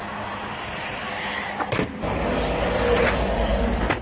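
Handling noise from cardboard boxes being opened and searched inside a truck trailer, with a sharp click about two seconds in and a low rumble after it.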